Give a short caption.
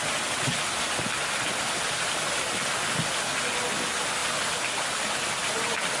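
Steady rushing hiss of falling or running water, even throughout.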